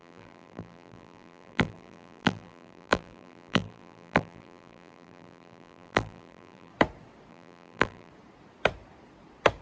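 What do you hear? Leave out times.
Hatchet chopping into a thin wooden pole.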